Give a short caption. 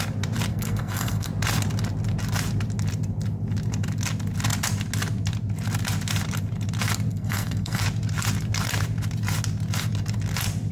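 Plastic 3x3 Rubik's cube being turned by hand during a solve: a quick, irregular run of clicks and clacks as the layers snap round, over a steady low hum.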